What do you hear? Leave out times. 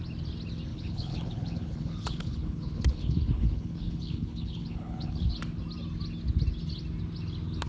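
Birds chirping and calling over a steady low hum.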